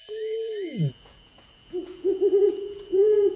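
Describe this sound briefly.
Owl hooting.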